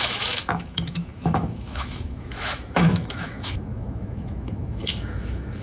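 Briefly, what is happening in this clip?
Sharp clicks and knocks of small carburetor parts being handled as the float bowl comes off a pressure washer carburetor.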